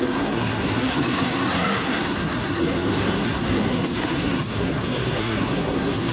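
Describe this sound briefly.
Florida East Coast Railway intermodal freight cars, double-stack container well cars and trailer flatcars, rolling past close by: a steady, loud rumble of steel wheels on the rails. Faint high wheel squeal comes through at times.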